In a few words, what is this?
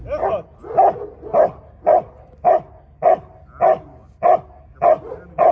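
dog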